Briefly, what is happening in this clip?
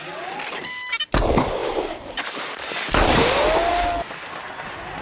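Humanoid robot's joint motors whining in several rising glides, with two heavy thumps.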